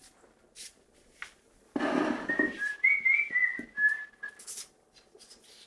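A person whistling a short run of high notes that step up and down in pitch, just after a loud noise close to the microphone about one and a half seconds in.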